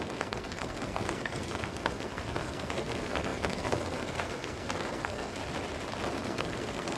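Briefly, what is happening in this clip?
Steady rain falling on surfaces.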